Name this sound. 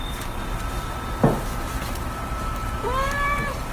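cat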